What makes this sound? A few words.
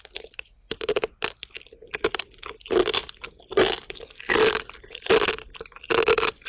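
chewing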